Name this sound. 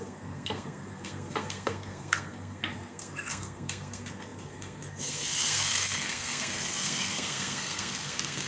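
batter sizzling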